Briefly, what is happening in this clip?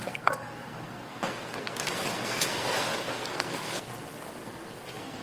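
Broth sloshing and splashing in a stainless steel pot as skewered fish cakes are put in and moved about.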